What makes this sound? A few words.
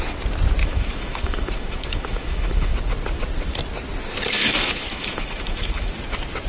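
panting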